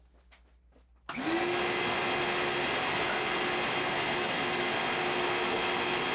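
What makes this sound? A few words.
power saw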